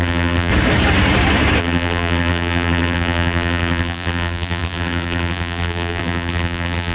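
A motorcycle engine idling steadily, with a few short crinkles of plastic bags about three and a half to four and a half seconds in.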